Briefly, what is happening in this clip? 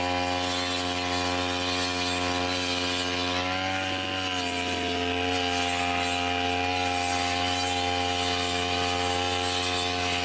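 Backpack brush cutter running at steady high revs while cutting tall, wet grass.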